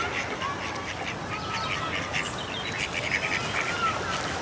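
Mallard ducks quacking faintly on a pond, scattered short calls over quiet outdoor ambience.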